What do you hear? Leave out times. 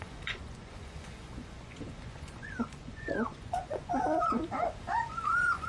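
A litter of 15-day-old German Shepherd puppies whimpering.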